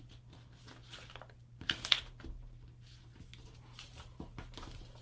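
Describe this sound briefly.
A sheet of paper being folded and creased by hand.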